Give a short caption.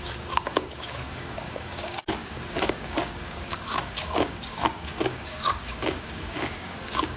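Hard clear ice cracking, crunching and clinking against a glass and a metal spoon, a dense run of sharp, irregular clicks and cracks as the ice is scraped, handled and bitten.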